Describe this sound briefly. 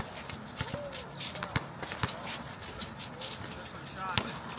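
Basketball bouncing on an outdoor hard court, sharp bounces scattered irregularly throughout, with footsteps and players' voices calling out now and then.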